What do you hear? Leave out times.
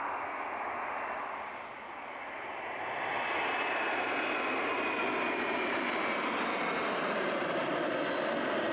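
Large jet airliner's engines at takeoff power.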